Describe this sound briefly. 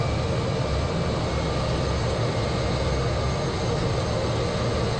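Steady loud drone of a single-engine airplane's engine and propeller, heard inside the cockpit as the plane rolls along the runway.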